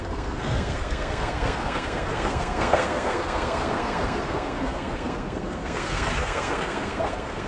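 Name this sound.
wind and waves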